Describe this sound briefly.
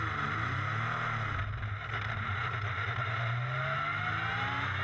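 Two-seater IndyCar's engine heard from onboard, running fairly steadily at low speed.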